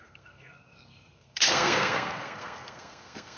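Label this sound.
shotgun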